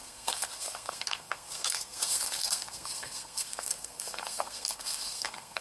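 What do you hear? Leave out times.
Folded origami paper magic-flap model crinkling in short, irregular crackles as it is worked back and forth, its paper flaps flipping over in turn.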